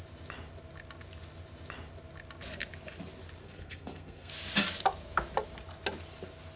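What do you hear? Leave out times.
Light clicks and scrapes as an Agni motor's brush holder and brushes are handled and eased down into the motor casing.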